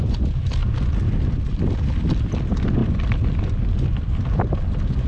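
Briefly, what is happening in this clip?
Wind buffeting the microphone with a steady low rumble while riding a bicycle, with irregular small crackles and ticks from the bike rolling over a rutted dirt track.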